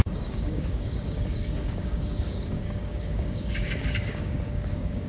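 Street noise of voices and traffic cuts off abruptly under half a second in, giving way to faint, quiet outdoor background with a few thin bird chirps, a small cluster of them about three and a half seconds in.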